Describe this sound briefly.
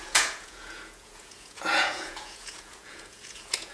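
A few short metallic clicks and scrapes from a hand flaring tool being turned and worked on a copper refrigerant pipe.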